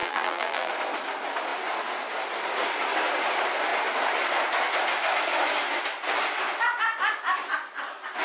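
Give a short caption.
A plastic toy push lawn mower rolling over a hardwood floor.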